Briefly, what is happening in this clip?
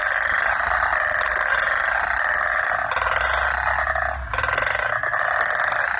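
A dense chorus of many frogs calling together in a continuous mass.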